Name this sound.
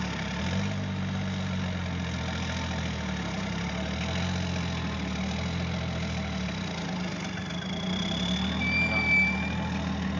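truck engine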